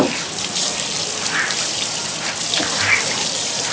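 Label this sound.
water spray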